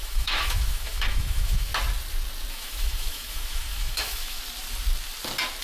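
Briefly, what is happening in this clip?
Steak, sweet peppers and onions sizzling on a Blackstone flat-top griddle.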